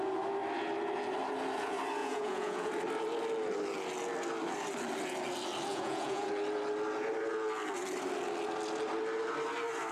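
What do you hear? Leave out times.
Several Super Truck race pickups' engines running loud and continuous as they lap the oval.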